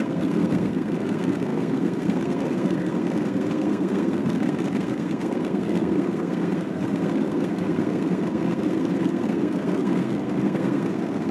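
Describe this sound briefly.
Cabin noise inside an Airbus A321-200 moving along the ground: a steady, loud engine and rolling rumble.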